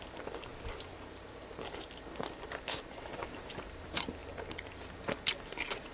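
Close-miked bite into a slice of pizza topped with arugula, followed by chewing with irregular soft crunches and wet mouth clicks.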